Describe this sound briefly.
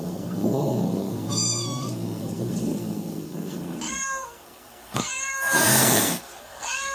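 Cats and kittens meowing again and again in short high-pitched cries, played through a tablet's speaker.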